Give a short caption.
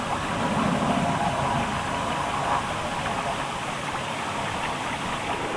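Shallow stream water running over a stony bed, a steady rushing.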